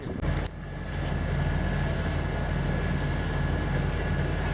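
Sailboat's engine running at a steady drone while motor sailing, with a hiss of wind and water over it. It comes in suddenly about half a second in.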